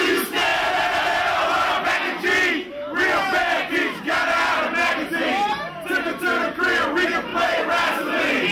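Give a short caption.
A large crowd of many voices shouting at once, loud throughout.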